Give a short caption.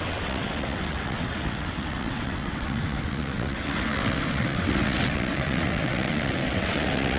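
Steady rush of ocean surf and wind, with wind buffeting the microphone.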